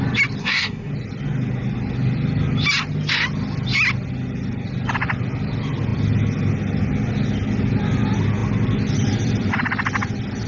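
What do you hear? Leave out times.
A steady low hum like a nearby engine running, with a handful of short raspy chirps, plausibly from bulbul nestlings calling.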